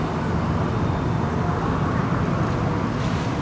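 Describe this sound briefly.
Steady rumble of road traffic.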